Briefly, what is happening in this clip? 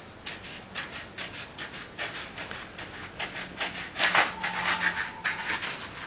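Scissors snipping through a folded sheet of paper in a run of short, irregular cuts, trimming it down to a square.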